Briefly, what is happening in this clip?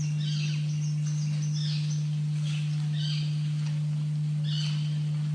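Birds chirping in quick, repeated short notes throughout, over a loud, steady low hum.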